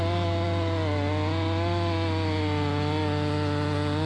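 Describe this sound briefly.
Gas chainsaw cutting through a felled tree trunk, its pitch sagging and rising again and again as the chain bogs in the wood and frees up, over a steady low hum.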